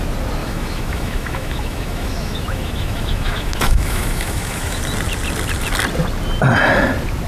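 A fishing rod being cast: a sharp swish about four seconds in, then fishing line hissing off the reel spool for about two seconds until it stops suddenly, followed near the end by a short louder thump.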